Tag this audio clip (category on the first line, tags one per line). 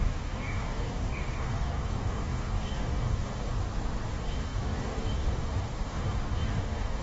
Soundscapes > Nature
alice-holt-forest
meadow
field-recording
nature
raspberry-pi
natural-soundscape
soundscape
phenological-recording